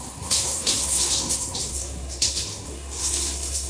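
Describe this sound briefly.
Shower water running and splashing over hair and shoulders as wet hair is rinsed by hand, with uneven splashes throughout.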